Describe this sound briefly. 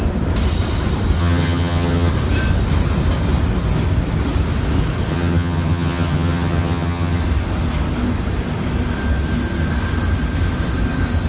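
CSX double-stack intermodal freight train rolling past close by, the container cars making a steady low rumble.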